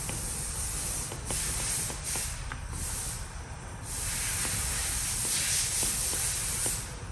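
Apple Pencil's plastic tip scratching and tapping faintly on the iPad Pro's glass screen during handwriting. The strokes come in stretches broken by short pauses, with a few small ticks as the tip touches down.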